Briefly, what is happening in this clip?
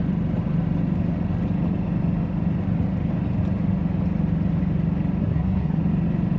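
Golf cart driving at a steady speed, its motor giving a steady low drone.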